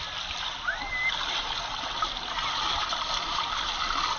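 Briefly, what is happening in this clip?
Small waves lapping and washing over sand at the shoreline, with scattered distant voices of people on a crowded beach.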